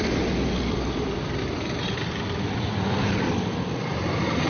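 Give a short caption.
Road traffic passing close by: engines and tyres of cars and motorcycles, the noise swelling and easing as vehicles go past.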